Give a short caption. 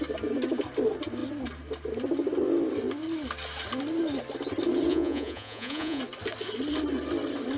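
Pigeons cooing.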